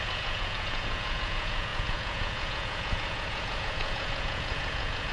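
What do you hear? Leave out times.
Detroit Diesel 8.2N naturally aspirated V8 diesel engine running at a steady idle on a test stand, with a few brief rises in loudness.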